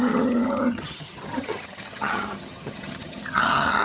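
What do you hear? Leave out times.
Cape buffalo bellowing in distress while lions pull at it: two long, drawn-out bellows.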